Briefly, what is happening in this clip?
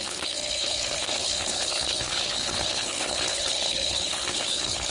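Small ultrasonic cleaner running with a sheet of aluminium foil in its bath.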